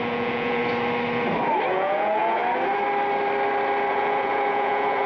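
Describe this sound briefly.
Clausing Boravia SUS63 engine lathe running under power with a steady whine.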